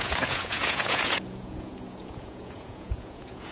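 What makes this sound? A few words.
footsteps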